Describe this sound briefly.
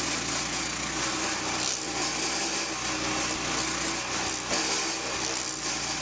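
Forest King stump grinder's engine running steadily under load while its toothed cutter wheel grinds into a black walnut stump, a constant engine note under a dense spray of chipping and grinding noise with occasional sharper crackles.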